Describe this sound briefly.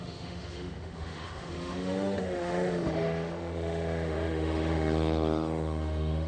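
500cc dirt-track motorcycle lapping an oval.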